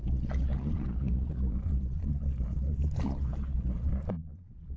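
Wind buffeting the microphone over a canoe moving through choppy river water, with a few splashes of paddle strokes and small waves slapping the hull. The sound goes briefly dull near the end.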